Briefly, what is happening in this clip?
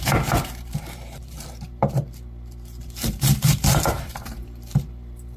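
Knife chopping vegetables on a cutting board in short bursts of a few quick strokes with pauses between, over a low steady hum.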